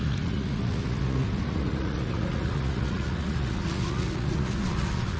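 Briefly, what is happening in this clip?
Steady low rumble of motorbike and car engines in passing street traffic.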